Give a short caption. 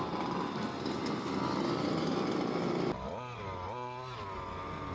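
Small two-stroke engine of a 1/4-scale RC car running and revving as the car drives, its pitch rising and falling with the throttle.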